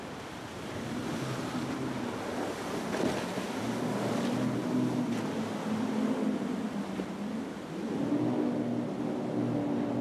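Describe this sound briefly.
Outboard engines of center console fishing boats running at speed through rough inlet chop, with a low drone that rises and falls, over a steady rush of breaking waves, spray and wind.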